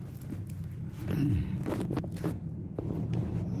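Phone handling noise close to the microphone: a few scattered knocks and rustles over a faint low steady hum.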